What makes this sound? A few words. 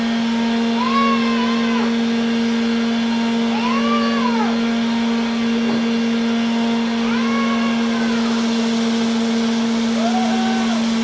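orbital sander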